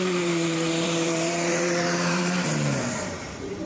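Drag cars launching hard off the start line, a Seat Leon and a diesel VW Golf TDI, with a loud engine note held at a steady pitch under full throttle. About three seconds in, the note drops in pitch and fades as the cars pull away down the strip.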